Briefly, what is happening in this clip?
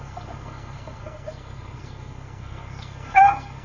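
Chickens clucking and birds chirping over a steady low hum.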